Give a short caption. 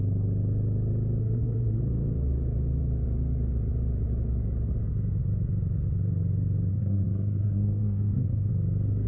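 Yamaha MT-07's parallel-twin engine running in third gear at low city speed, heard from the rider's seat; its low exhaust note holds steady, easing and picking up slightly with the throttle.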